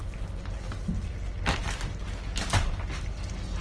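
Red silicone spatula stirring a thick cream sauce in a nonstick frying pan, with two short scraping sounds about a second and a half and two and a half seconds in, over a low steady hum.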